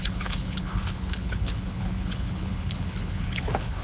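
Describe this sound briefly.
Close-miked chewing: irregular crisp clicks from the mouth, over a steady low hum.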